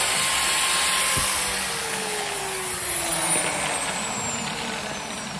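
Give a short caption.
Electric angle grinder with a sanding disc running at full speed.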